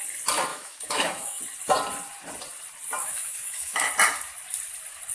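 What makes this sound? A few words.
stir-frying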